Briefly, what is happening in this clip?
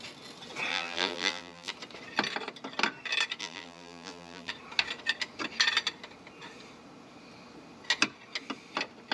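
Long ball-end hex key clinking and tapping against metal under the car as a bolt is worked up into the oil pan rail: irregular clicks and knocks.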